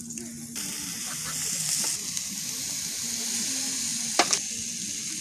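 Sauce poured from a plastic container over hotdogs and meat on a charcoal grill, hissing and sizzling as it runs onto the hot food and coals; the sizzle starts suddenly a little under a second in and holds. A single sharp pop about four seconds in is the loudest sound.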